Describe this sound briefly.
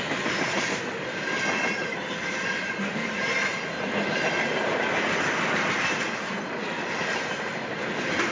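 Freight train cars passing at close range at speed: a steady, loud clatter of steel wheels over the rails, with faint high squealing from the wheels.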